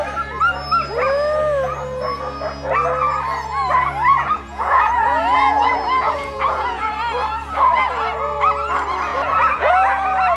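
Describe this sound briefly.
Many dogs howling and yipping at once, a dense chorus of overlapping rising and falling calls over a steady low hum.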